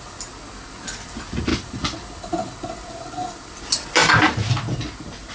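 Light clicks and clinks of metal fly-tying tools being handled, with one louder clatter about four seconds in that trails off over nearly a second.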